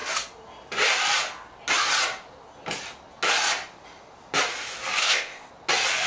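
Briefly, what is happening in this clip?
Dried plaster patch on a ceiling being sanded by hand with abrasive paper.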